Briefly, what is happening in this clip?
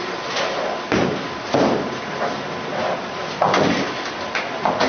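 Bowling alley.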